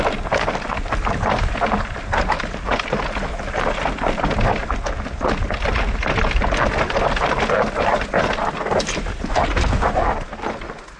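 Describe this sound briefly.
Clattering and knocking of an electric mountain bike on a rough, rocky trail, many sharp clicks and rattles without let-up, over a low rumble of wind on the microphone.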